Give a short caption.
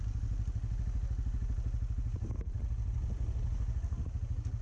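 Benelli Imperiale 400's single-cylinder engine idling steadily at low speed in stop-and-go traffic.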